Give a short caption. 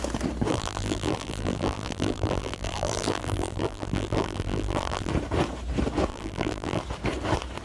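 Close-miked crunching of powdery frozen ice as it is bitten and chewed, a dense run of small crackly crunches.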